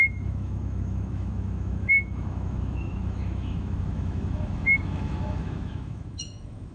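Young oriental magpie-robin (murai kampung) giving three short, loud whistled chirps a couple of seconds apart, while it is hand-fed a grasshopper, over a low steady background rumble.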